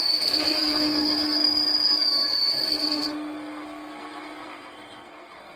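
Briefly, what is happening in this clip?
Lathe parting tool cutting into a spinning piston blank and squealing with a high, steady whine in two long spells.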